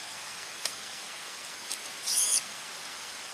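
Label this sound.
rat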